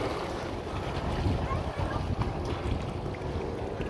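Lake water lapping and sloshing close to the microphone, with wind noise on the microphone.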